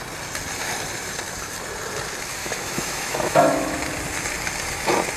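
Salmon steaks sizzling on a hot gas grill grate, a steady hiss, with faint clicks of tongs as they are turned. A man's voice gives a brief hum a little past halfway.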